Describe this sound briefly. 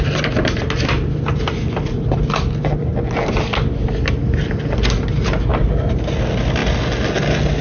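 An old, brittle paper build sheet being peeled off a cardboard door-panel backing, where it is still glued down, giving irregular small crackles and clicks.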